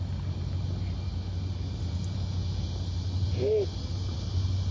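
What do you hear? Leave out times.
Outdoor ambience: a steady high hiss of insects over a low rumble.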